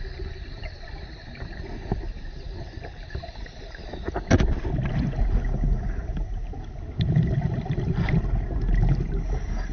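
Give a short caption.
Scuba diver breathing through a regulator underwater.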